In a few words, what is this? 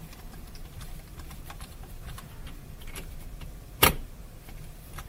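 screwdriver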